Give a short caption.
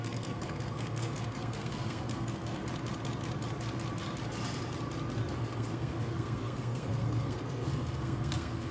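Sausage stuffing and linking machine running steadily as it fills casing with all-beef sausage and twists it into links: a constant motor hum with a fast, even clicking.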